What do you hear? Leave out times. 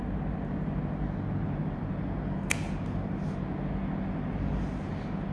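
Spring-loaded plier-style dog nail clippers snipping through a Maltese's nails.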